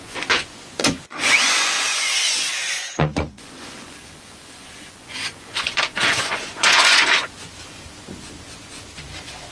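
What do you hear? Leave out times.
Woodworking sounds at a wooden workbench.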